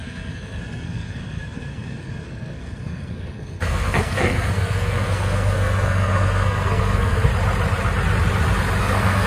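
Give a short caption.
Launch vehicle engines running, the 4x4 tow vehicle and the beach tractor, in a few short takes.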